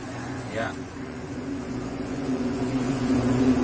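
A steady low motor hum that grows gradually louder, with one short spoken word near the start.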